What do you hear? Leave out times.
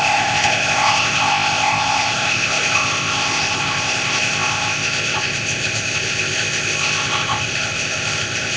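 Bench grinder fitted with a 3-inch buffing wheel switched on with a click.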